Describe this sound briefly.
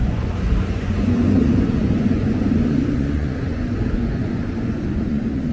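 City street traffic.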